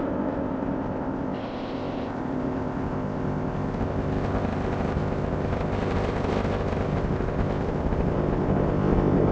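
Falcon 9 first stage's nine Merlin 1D engines during ascent: a steady deep rumble with crackling in the second half, growing a little louder toward the end.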